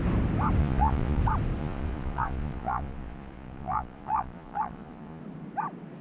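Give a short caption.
Ocean surf breaking and washing up the beach, swelling and easing.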